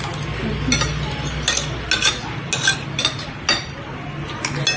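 Metal spoon and fork clinking and scraping against a plate in scattered, irregular light clicks as food is eaten.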